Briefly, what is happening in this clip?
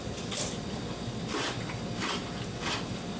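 Crisp crunching of a raw radish dipped in melted cheese as it is chewed.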